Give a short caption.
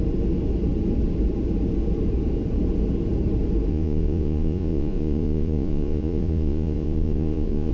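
Cabin noise inside a Boeing 737-800 taxiing with its CFM56-7B engines at low thrust: a steady low rumble with a faint steady whine above it.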